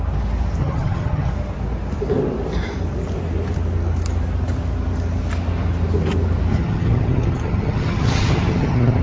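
Steady outdoor background noise: a low rumble with a soft hiss over it and a few faint clicks.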